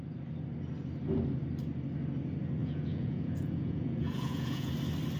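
Chana dal batter dropped into hot oil in a frying pan starts sizzling about four seconds in, over a steady low machine hum. A couple of faint clicks come before it.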